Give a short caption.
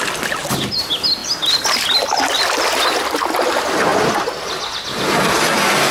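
Birds chirping over a steady background noise.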